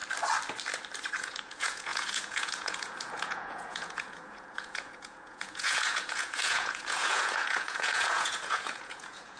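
Hockey card pack's foil wrapper being crinkled and torn open by hand, crackling on and off, with a louder spell of crinkling in the last few seconds.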